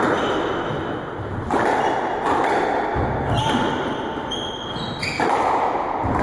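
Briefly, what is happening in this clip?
A squash rally.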